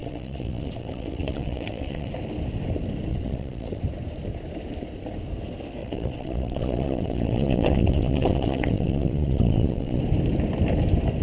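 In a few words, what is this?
mountain bike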